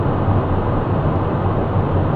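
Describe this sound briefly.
Steady cockpit noise of a Cessna Citation 501 in flight: the rush of airflow and its twin Pratt & Whitney JT15D turbofans, with a low hum underneath and no change in level.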